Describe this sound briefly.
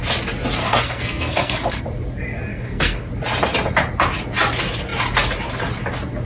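A cardboard box being unpacked by hand.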